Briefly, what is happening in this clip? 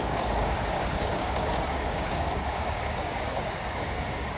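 A live-steam model train, an Aster B1 locomotive with its rake of coaches, running on the garden railway track, its wheels rattling steadily along the rails. The sound fades a little as the coaches pull away.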